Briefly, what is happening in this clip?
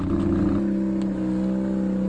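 Fuel-injected Mazda 13B rotary engine in a Willys Jeep, lugged down to very low revs under load as the Jeep crawls in low range, running without stalling.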